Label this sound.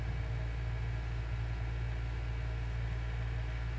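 hum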